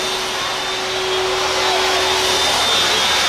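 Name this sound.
machine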